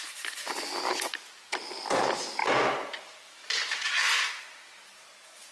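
Unboxing handling noises from a new smartphone, its box and its packaging: three short bouts of rustling and scraping with light clicks and taps.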